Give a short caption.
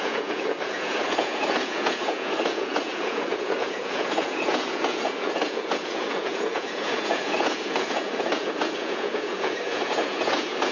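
A long rake of unpowered passenger coaches rolling past close by, the steel wheels clattering over rail joints in a dense run of knocks.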